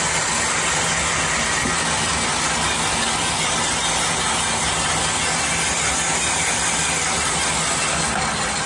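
Green coffee beans being charged into a Kaleido Sniper M10 drum roaster: a sharp click as the hopper opens, then a steady, dense rattling hiss of the beans pouring in and tumbling in the turning drum. It eases a little after another click near the end.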